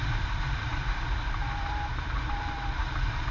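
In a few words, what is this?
variometer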